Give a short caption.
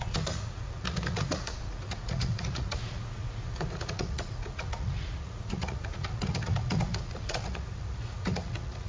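Typing on a computer keyboard: a run of irregular key clicks, some in quick flurries, over a steady low hum.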